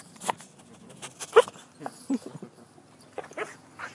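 Siberian husky whining in a few short, high whimpers about a second apart, the loudest about one and a half seconds in, with small clicks between them.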